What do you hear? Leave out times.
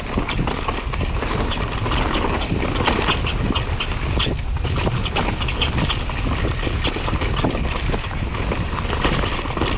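Wind rushing over an action camera's microphone while a mountain bike descends a dirt trail at speed, with frequent clicks and rattles from the bike going over rough ground.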